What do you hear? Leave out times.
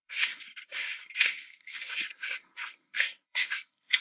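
Wooden spoon stirring seasoned bread stuffing in a plastic mixing bowl as chicken stock is worked into it.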